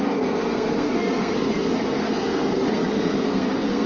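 Small boat motor running at a steady speed, a continuous drone with no change in pitch.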